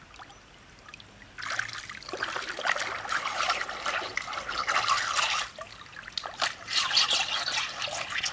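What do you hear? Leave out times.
Shallow stream trickling, with bouts of louder splashing and sloshing.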